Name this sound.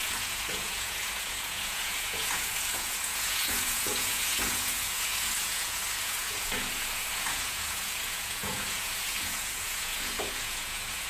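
frying food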